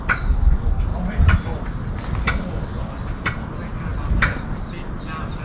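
Small birds singing nearby: a run of quick, high, downward-sliding chirps repeated throughout, with sharp ticks about once a second.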